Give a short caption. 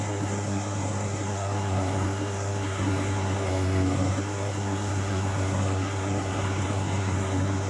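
Komatsu excavator's diesel engine running steadily under hydraulic load as its shear attachment grips and drags heavy Caterpillar D7 undercarriage iron, with metal clanking and scraping and a few sharp metal knocks.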